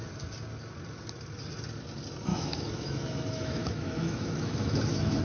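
Motor vehicle running, a steady low hum that grows gradually louder, with a sudden step up about two and a half seconds in.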